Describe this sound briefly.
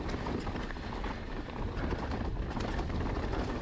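Mountain bike rolling down a dirt singletrack: tyres crunching over dirt and stones, with the bike rattling and clattering over the bumps as a steady rumble full of small clicks.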